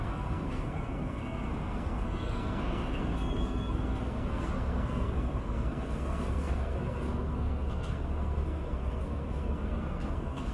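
Jet airliner on approach, heard from a distance as a steady low rumble with a faint high engine whine over it.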